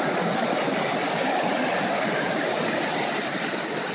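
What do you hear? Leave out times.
Creek water rushing over a smooth rock chute into a pool.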